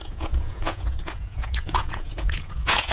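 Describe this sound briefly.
Close-miked eating: a person biting and chewing crunchy food, a run of crisp clicks and crunches.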